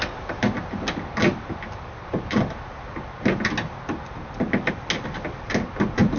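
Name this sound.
ratchet wrench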